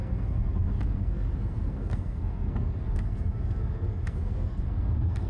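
Car cabin noise while driving: a steady low rumble of engine and road, with a faint tick about once a second.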